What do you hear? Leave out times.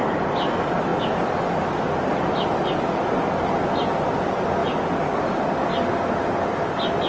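Steady outdoor wash of wind and distant water and engine noise.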